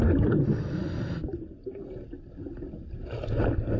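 Underwater breathing of a diver on a regulator: a burst of bubbling exhaust at the start, then a short hiss of a breath drawn in about a second in. Rough bubbling starts building again near the end.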